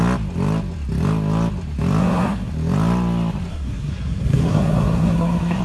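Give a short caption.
Arctic Cat Wildcat Sport UTV's engine revving hard and falling back, again and again, as its tyres churn in deep mud trying to drive out of the hole.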